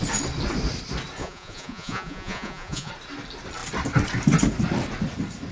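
Two dogs playing: scuffling and irregular thumps of paws on a carpeted floor, mixed with the dogs' own noises, busiest at the start and again in the second half.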